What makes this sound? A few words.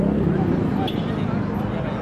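crowd, car engine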